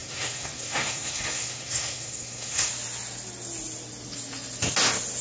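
A handful of scattered clinks and taps of kitchen utensils and dishes, the sharpest about five seconds in.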